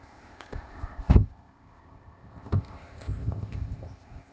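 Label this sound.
car door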